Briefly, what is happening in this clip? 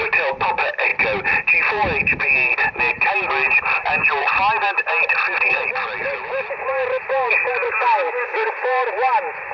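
A station's voice received over the air on the Elecraft KX2 transceiver and heard through its speaker. The speech is thin and band-limited, with a light hiss of band noise, as is usual for single-sideband voice reception.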